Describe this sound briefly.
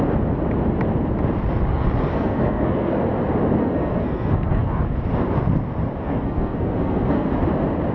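Steady, loud wind rushing over the microphone from the airflow of a paraglider in flight.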